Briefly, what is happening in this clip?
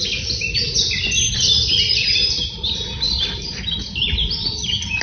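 Several songbirds singing at once, a dense chorus of overlapping chirps and trills that swells and ebbs but never stops.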